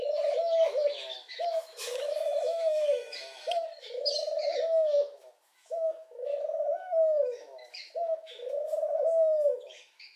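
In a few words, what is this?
dove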